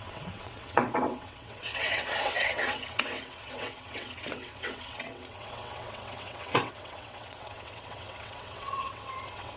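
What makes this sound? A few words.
frying food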